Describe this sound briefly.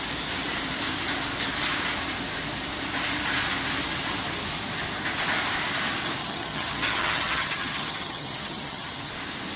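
Sidel SBO 10 stretch blow-moulding machine and its preform feed running.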